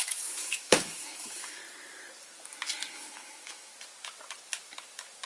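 A hand spray bottle squirts water hard into a plastic cup of acrylic paint, followed by a sharp knock about half a second in. After that a wooden craft stick stirs the thinned paint, giving light, irregular clicks and taps against the cup.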